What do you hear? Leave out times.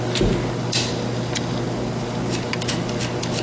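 Light metal clicks and taps as a nut is threaded by hand onto a StreetStrider's kingpin bolt under the steering knuckle.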